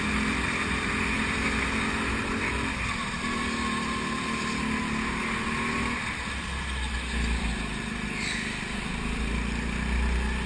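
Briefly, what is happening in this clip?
Go-kart engine heard onboard, its pitch rising as the kart accelerates and falling as it slows, over and over through the laps' straights and corners, with a steady low rumble underneath.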